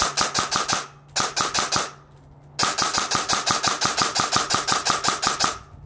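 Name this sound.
airsoft gun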